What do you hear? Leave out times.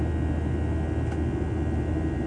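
Boeing 737-800's CFM56-7B24 turbofan engines running at climb power after takeoff, heard inside the cabin beside the wing: a loud, steady drone with a deep low rumble and a few constant whining tones above it.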